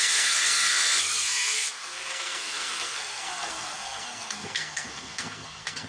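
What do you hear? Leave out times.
Angle grinder cutting through the top of a gas cylinder around its valve.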